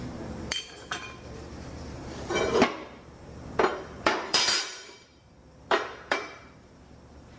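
Steel fixture plates and press parts clanking against each other as they are handled in a shop press: a string of sharp metallic knocks and clinks, some ringing briefly.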